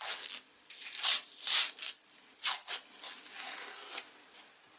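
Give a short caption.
Masking tape being peeled off the tin snips' blades and handles in a quick series of rasping tearing rips.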